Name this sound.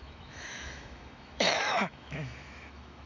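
cough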